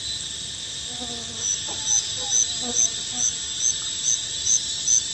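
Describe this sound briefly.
Steady high buzzing of an insect chorus in the forest.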